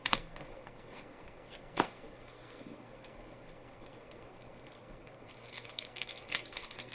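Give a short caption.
Packaging of a trading-card box being opened: plastic wrapper crinkling and tearing, cardboard flaps being folded open, with a few sharp clicks scattered through.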